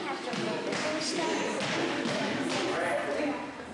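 Indistinct chatter of several children, mixed with footsteps and light thumps on the studio floor as they run and shuffle into a line.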